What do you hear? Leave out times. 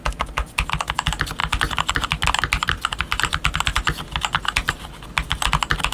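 Typing on a modded CIY X77 mechanical keyboard, run without its shroud, with Gateron Milky Black linear switches and Idobao Black Sakura DSA keycaps: a fast, steady run of key clacks with a couple of short pauses.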